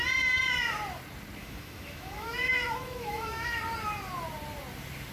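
Domestic cats in a face-off yowling: long, drawn-out calls that rise and fall in pitch, the loudest at the start and two more running into each other in the middle. This is the angry caterwaul of cats squaring off.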